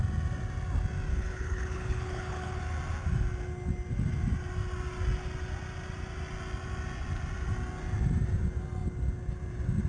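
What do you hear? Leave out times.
Radio-controlled helicopter in flight: a steady motor and rotor whine whose higher tones sweep up and down as it passes across in front of the microphone. Gusts of wind rumble on the microphone underneath.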